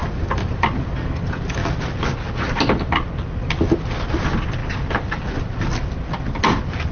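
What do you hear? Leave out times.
Scattered clicks and knocks of hands and a flat-blade screwdriver working the plastic clips and parts on the back of a truck grille.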